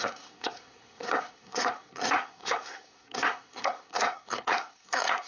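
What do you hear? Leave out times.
Kitchen knife slicing white cabbage into thin shreds on a wooden cutting board.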